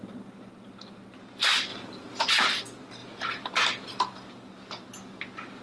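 Handling noise from measuring wooden table legs on a concrete floor with a tape measure: two louder scrapes about a second apart near the middle, then a few light clicks and taps.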